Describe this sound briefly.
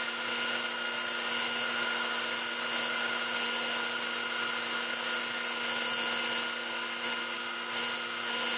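Belt grinder running, its abrasive belt sanding a hickory hatchet-handle blank down to the template line: a steady hiss over a motor hum.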